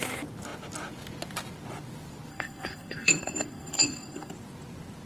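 Steel tapered roller bearing parts being handled and test-fitted into a cast-iron wheel hub: light clicks, then two sharp ringing metal clinks a little under a second apart, past the middle.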